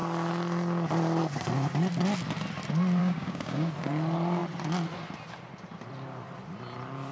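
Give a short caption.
Rally car engine revving hard, its pitch climbing and dropping again and again through gear changes as it runs at stage speed.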